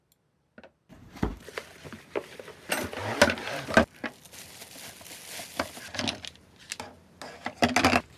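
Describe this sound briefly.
A taped cardboard parcel being opened and unpacked.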